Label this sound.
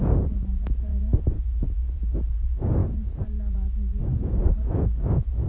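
pencil writing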